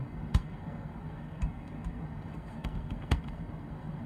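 A few faint, scattered clicks of laptop keys being typed, over near silence.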